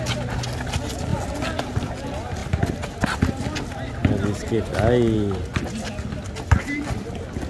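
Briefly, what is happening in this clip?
Basketball dribbled and bouncing on an outdoor asphalt court.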